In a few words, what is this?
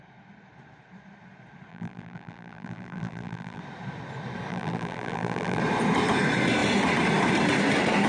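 electric train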